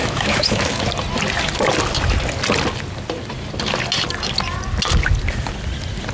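Green beans, carrots and green chillies being washed by hand in a steel bowl of water: irregular splashing and sloshing, with water dripping as handfuls are lifted out.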